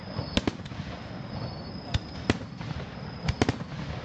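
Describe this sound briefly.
Fireworks display.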